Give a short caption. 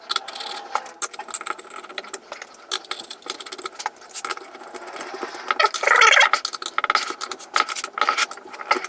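Small metal clicks and clinks as steel socket-head screws are handled and driven into a vice's compensation plate with a T-handle hex key.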